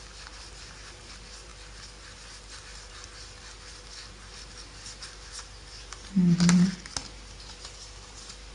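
A Lenormand card deck being shuffled by hand: faint rustling and soft ticking of cards sliding against each other, with cards dealt onto the table near the end. A short hum of voice about six and a half seconds in.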